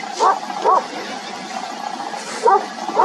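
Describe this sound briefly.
A dog barking faintly: two quick barks.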